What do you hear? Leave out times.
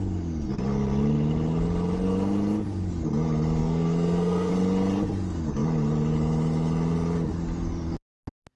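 Turbocharged Mazda Miata four-cylinder, running with its exhaust dumping straight out of the turbo with no downpipe: loud, with rapid exhaust pulses.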